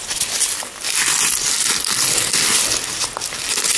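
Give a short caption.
Gloved hands rustling and tearing through moss, pine needles and low shrubs while picking chanterelle mushrooms, in irregular bursts, with a few small sharp clicks.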